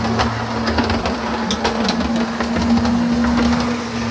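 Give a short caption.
Model railway train running on the layout, a model Class 128 parcels railcar: a steady low motor hum with scattered sharp clicks of the wheels over rail joints and points.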